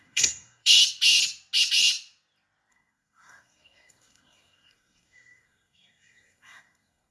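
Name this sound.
francolin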